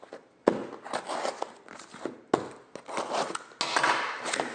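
A mail-order package being opened by hand: a few sharp clicks and knocks, then a stretch of crinkling packing material near the end.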